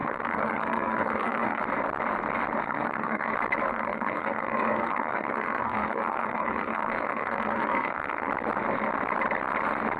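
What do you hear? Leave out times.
Bicycle rolling over rough asphalt, heard through a camera mounted on its handlebars: a steady rattle and hiss of tyre and road vibration.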